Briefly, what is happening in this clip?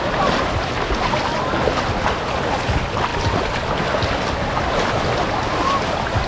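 Small waves lapping and washing in shallow water at the shoreline, close to the microphone, with a steady rumble of wind on the microphone.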